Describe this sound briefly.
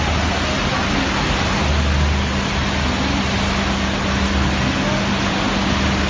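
Heavy rain falling in a steady loud hiss over a street.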